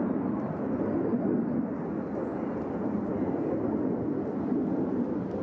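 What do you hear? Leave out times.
Loud, steady jet noise from F-16 fighter jets flying over the forest.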